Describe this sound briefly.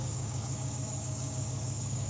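International Harvester 345 V8 idling steadily and smoothly, warmed to near operating temperature.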